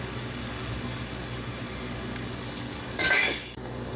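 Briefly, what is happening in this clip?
A pot of green mung beans and spices boiling on a stove, over a steady low hum.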